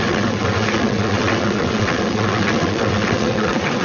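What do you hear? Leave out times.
Water-powered millstones grinding maize: a steady mechanical drone with a fast, even clatter running through it.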